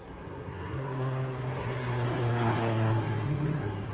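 A motor vehicle passes, its low engine hum swelling to a peak about two and a half seconds in and then fading. A brief high call with a clear pitch sounds at the very start.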